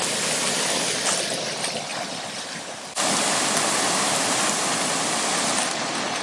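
Steady rush of whitewater pouring over a low dam's spillway and churning below it. The noise steps up a little louder about three seconds in.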